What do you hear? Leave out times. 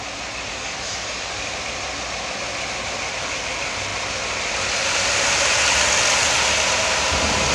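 A pair of EMD G22U diesel-electric locomotives approaching, their engines growing steadily louder as they near.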